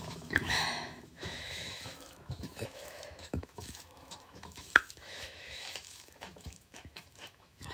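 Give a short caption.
Mukbang eating sounds: hands mixing rice and curry on steel plates, chewing and mouth noises.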